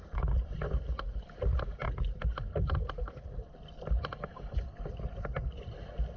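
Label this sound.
water splashing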